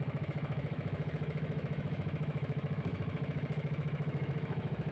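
Outrigger fishing boat's engine running steadily up close, with a fast, even pulse of about fourteen beats a second.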